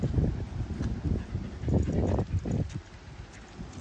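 Irregular footsteps and rustling of a person walking on asphalt while holding a phone, uneven and low-pitched, with a slightly louder burst about halfway through.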